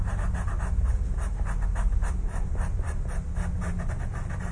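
Pastel pencil scratching across textured pastel paper in quick, short, repeated strokes, several a second.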